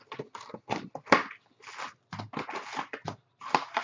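Plastic shrink-wrap crinkling and cardboard card boxes being handled as sealed hobby boxes of baseball cards are opened. A quick run of short crackles and rustles, with one sharp snap about a second in.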